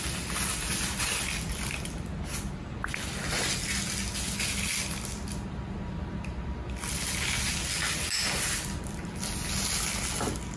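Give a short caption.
Clear plastic wrap rustling and crinkling in repeated stretches as it is handled and pulled off.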